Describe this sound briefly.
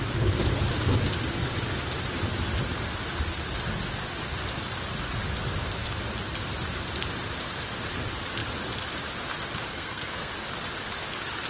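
Steady rain falling on wet street and building surfaces.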